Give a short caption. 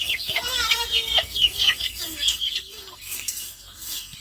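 Chickens calling.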